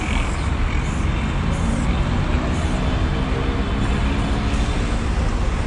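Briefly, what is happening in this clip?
Steady urban traffic noise.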